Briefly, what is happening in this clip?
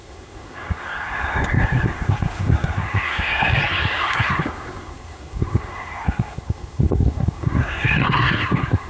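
Wild Canada lynx screaming in the woods.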